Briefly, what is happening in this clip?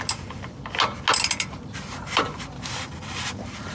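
Socket ratchet clicking as the rear differential fill plug is tightened.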